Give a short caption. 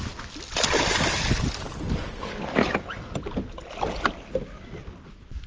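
Water splashing and sloshing around a small boat.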